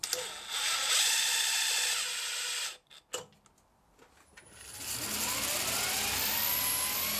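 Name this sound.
belt grinder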